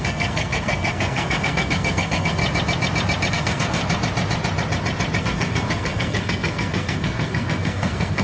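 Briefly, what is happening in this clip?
Diesel engines of demolition excavators running steadily.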